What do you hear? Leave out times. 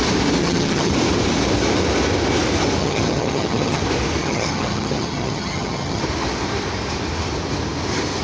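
Freight cars of a Norfolk Southern mixed freight train rolling past, their steel wheels rumbling on the rails.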